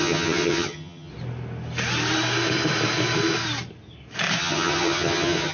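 Cordless drill-driver running in three short bursts as it backs out the screws holding a ceiling fan's motor housing. Each burst's whine rises as the motor spins up and falls as it stops.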